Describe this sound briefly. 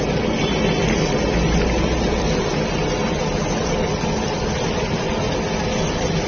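Steady sizzling hiss of battered pieces deep-frying in oil in a large iron kadai over a gas burner, with street noise underneath.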